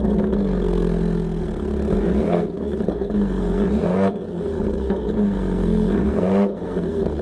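Exhaust note of a 2020 Mini John Cooper Works Clubman's 2.0-litre turbocharged four-cylinder engine through a Remus Race exhaust, running just after start-up. The engine note rises and falls a few times.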